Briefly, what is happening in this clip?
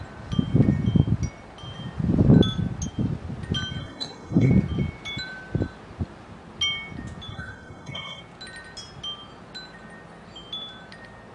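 Tubular wind chime ringing at random in gusty wind, its tubes striking several different notes again and again.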